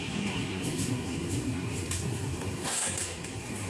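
Steady low rumble of a moving passenger coach heard from inside, with light clicks and a sharp metallic clack about two and a half seconds in as a stainless-steel door latch is worked.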